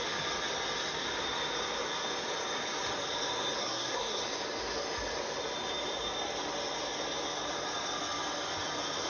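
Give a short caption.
Cavalex OO-gauge Class 56 model locomotive's DCC sound decoder playing a steady diesel engine sound through its small speaker, along with the running of model tank wagons on the track.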